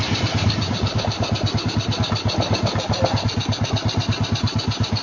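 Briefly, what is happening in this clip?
Yamaha Mio Soul scooter's single-cylinder four-stroke engine, fitted with a Supra carburettor and running without an air filter, idling steadily.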